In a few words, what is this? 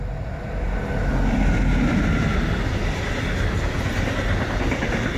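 freight train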